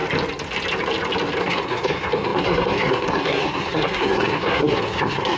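Boneless chicken deep-frying in hot oil under the closed lid of a tabletop auto-lift fryer: a steady sizzle with fine crackling.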